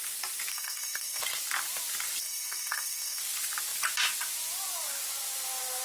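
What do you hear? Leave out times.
Hand-fitting a wooden end deck into a cedar-strip canoe: light scattered clicks and taps of wood handled against wood.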